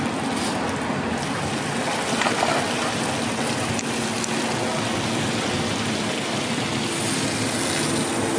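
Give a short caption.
Steady rush of running water, with faint voices murmuring underneath.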